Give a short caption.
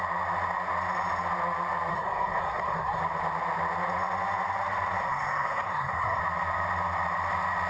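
Blade 350 QX quadcopter's electric motors and propellers whining steadily in flight, heard up close from the onboard camera, the pitch rising and falling slightly as it manoeuvres.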